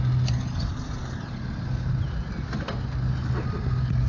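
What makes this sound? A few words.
soccer ball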